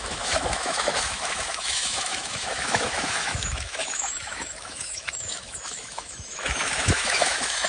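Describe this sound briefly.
African wild dogs splashing and wading through a shallow waterhole, water sloshing and dripping in uneven surges.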